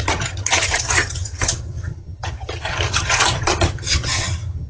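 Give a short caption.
Foil trading-card pack wrappers crinkling and crackling in irregular bursts as a stack of Panini Illusions football packs is handled.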